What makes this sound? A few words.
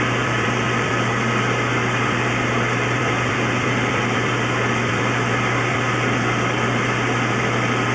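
hum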